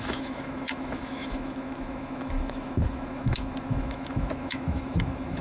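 Small metal parts of an opened hard drive being handled: three sharp metallic clicks spread through, with a few soft low knocks, over a steady low hum.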